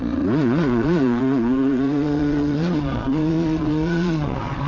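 Dirt bike engine revving through rough going. The throttle is blipped quickly several times in the first second or so, then held at higher revs with a brief dip about three seconds in, before the revs fall near the end.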